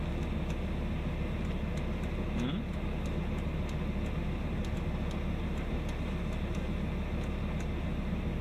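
Diesel engine of a Scania P230 garbage truck running steadily, heard from inside the cab, a constant low rumble.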